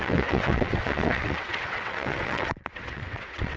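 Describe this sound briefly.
Heavy rain and gusting downburst winds of a severe thunderstorm, with small hail striking cars and pavement in many sharp clicks. The sound shifts abruptly in level and tone several times.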